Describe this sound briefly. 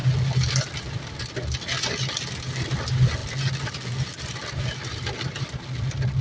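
Inside a car's cabin while driving through heavy rain: a steady engine hum, with rain pattering on the roof and windshield.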